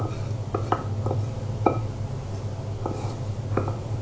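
Serving spoon clinking and knocking against the cooking pan and bowl as curry is scooped out. About seven short clinks, each with a brief ring.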